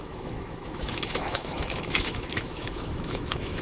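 Clear plastic packaging being rummaged and handled, with scattered crinkles and light taps starting about half a second in, over a low steady background rumble.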